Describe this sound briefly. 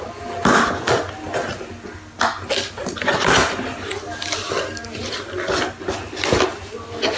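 A cardboard shipping box being cut open with scissors and unpacked: the blades slice the packing tape, and the cardboard flaps and contents rustle and scrape. Irregular clicks run throughout, with a few sharp loud snaps.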